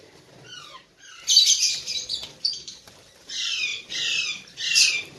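Lovebirds squawking: a series of shrill, downward-sweeping calls, faint at first, then a run of five or so loud ones from about one and a half seconds in until shortly before the end.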